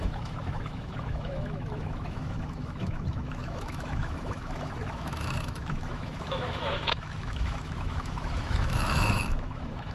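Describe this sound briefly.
Wind and water noise aboard a J24 sailboat under way upwind: a steady rumble of wind on the microphone and water rushing along the hull.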